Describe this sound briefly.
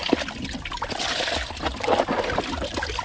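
Water splashing and trickling as a plastic scoop dips into a boat's fish hold and lifts fish out, water running off the scoop, in uneven surges.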